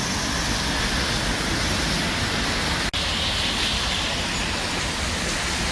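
Wind buffeting the microphone over a steady outdoor rumble. It cuts out for an instant about halfway.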